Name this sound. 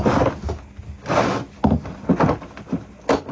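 cordless drill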